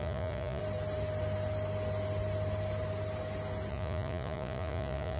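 Indesit washing machine running with a steady hum and a constant tone above it, with no squeaking now that new drum shock absorbers are fitted.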